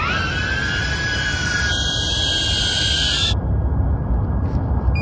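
DJI Avata FPV drone's propellers spinning up for takeoff: a high whine that rises in pitch over about half a second, then holds steady before cutting off suddenly about three seconds in.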